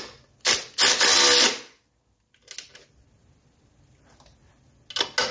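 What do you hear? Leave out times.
A ratchet wrench snugging down the nuts on an oil filter housing lid.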